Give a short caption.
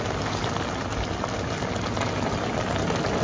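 Liquid boiling in a pot on a stove: a steady, even hiss with faint light ticks.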